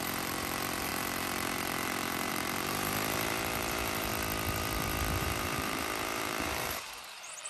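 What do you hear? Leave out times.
Hammer drill with a masonry bit boring anchor holes into freshly poured concrete, in two long runs.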